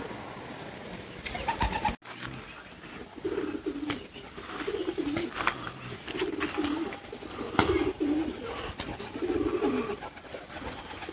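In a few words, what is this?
pigeon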